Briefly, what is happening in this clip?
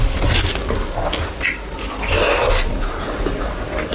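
Close-up eating sounds: rice and curry gravy squelching as it is mixed and squeezed by hand, with chewing and lip smacks in irregular wet clicks.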